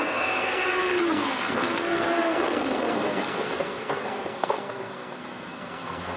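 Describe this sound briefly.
IMSA race cars' engines at high revs passing by one after another, each engine note falling in pitch as the car goes past.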